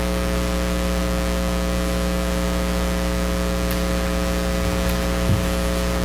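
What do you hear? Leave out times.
Steady electrical mains hum, a low buzz of several even tones held unchanged, with a few faint knocks.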